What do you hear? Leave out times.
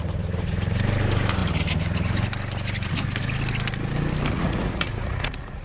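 Ski-Doo snowmobile engine running as the machine pushes up a bank through willow brush.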